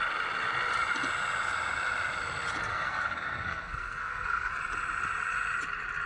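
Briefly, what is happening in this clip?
Radio-controlled CAT wheel loader's electric motors and hydraulic pump running with a steady whine as the machine drives carrying a pallet.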